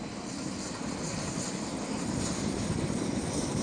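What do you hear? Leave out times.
Steam train running past at a distance: the locomotive working and the coaches rolling make a steady rushing rumble with no whistle.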